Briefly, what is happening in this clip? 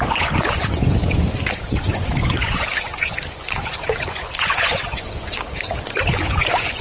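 Kayak being paddled over choppy water.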